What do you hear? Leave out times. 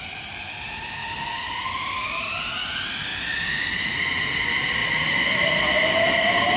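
Odakyu 3000-series six-car electric train pulling away, its traction motors whining in several tones that climb in pitch in stages as it gathers speed.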